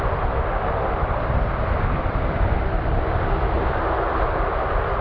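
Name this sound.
turboprop aircraft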